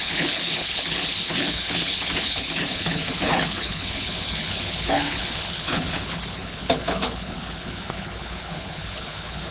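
Spice paste frying in oil in an aluminium kadai, a steady sizzle, with a metal spatula stirring and scraping the pan. The sizzle gets a little quieter about five and a half seconds in.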